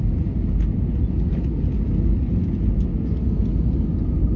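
Airbus A320 cabin noise on final approach: a steady low rumble of engines and rushing air, heard inside the cabin beside the wing.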